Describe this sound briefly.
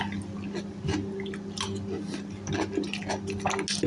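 A fork working through a lettuce salad on a ceramic plate, mixed with soft chewing: scattered small clicks and crackles.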